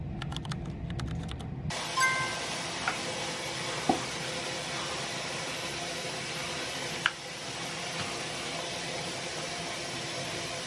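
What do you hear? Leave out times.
A low hum.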